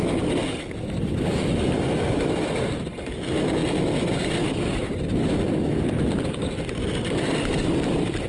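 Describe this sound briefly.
A monoski carving turns on packed snow at speed, with wind rushing over the microphone.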